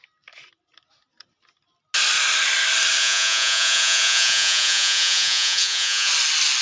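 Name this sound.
angle grinder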